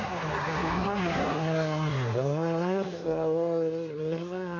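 Rally car engine revving hard under load, its pitch dipping about two seconds in and then climbing again and holding high.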